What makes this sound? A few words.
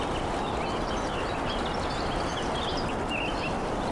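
outdoor ambience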